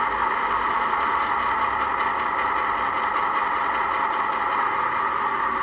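ESU LokSound 'Hifi' EMD 8-645 diesel sound idling steadily, played from the on-board speaker of a model Irish 181 class locomotive through its DCC sound decoder.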